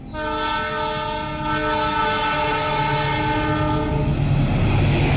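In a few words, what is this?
train horn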